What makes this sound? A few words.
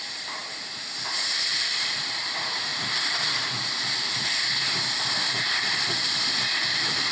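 steam locomotive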